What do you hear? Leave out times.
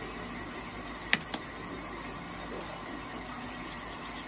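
A steaming aluminium pot of greens cooking over a wood fire gives a steady low hiss and hum.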